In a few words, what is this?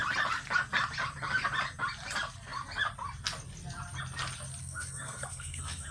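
chicken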